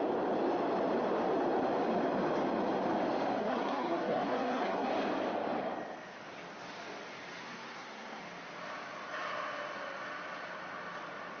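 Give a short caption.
Orange Line subway train pulling out of an underground station.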